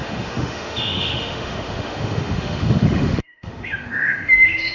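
Songbirds singing and calling over a steady low rumble. About three and a half seconds in, the sound cuts out for a moment, then the birdsong comes back louder and fuller.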